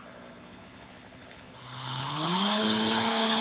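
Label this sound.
chainsaw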